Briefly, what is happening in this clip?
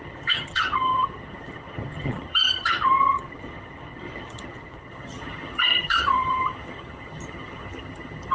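Cockatiels calling.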